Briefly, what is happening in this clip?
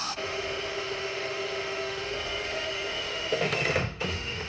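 Power drill with a 3/8-inch bit boring into a doorknob's lock cylinder just above the keyway, drilling out the pin tumblers to defeat the lock.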